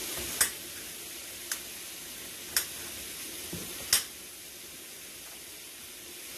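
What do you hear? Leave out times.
Steady sizzle of food frying in a pan.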